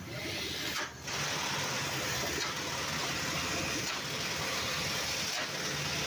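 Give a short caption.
A motor running steadily.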